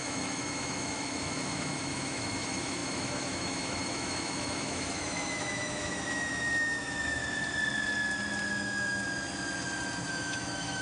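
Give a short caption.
CNC lathe turning a brass workpiece: a steady high-pitched spindle whine over the noise of the cut.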